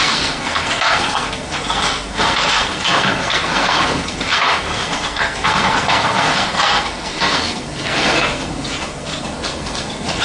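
Rustling of paper and light knocks of small objects being handled at a desk, in scattered short bursts with a few sharper clicks.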